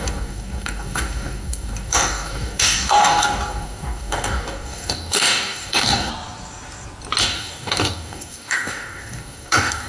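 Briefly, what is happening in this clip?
A dozen or so sharp metallic clicks and clinks at uneven intervals: a steel snap ring being pushed and worked into its groove in a ZF 6HP26 automatic transmission's A-clutch drum while the return spring is held compressed in a hydraulic press.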